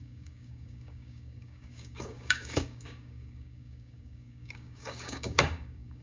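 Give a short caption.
Hands handling paper, lace trim and a thin plastic sheet.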